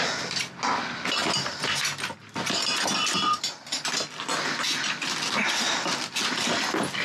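Glass wine bottles clinking and knocking against one another, with broken glass rattling as they are pulled out and shifted, in a string of irregular clinks and clatters.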